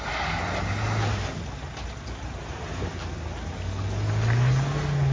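Mahindra Thar's engine revving under load as it climbs a steep sandy bank. The revs rise about half a second in, drop back, then climb higher near the end and fall away, with a brief rush of noise around the first rev.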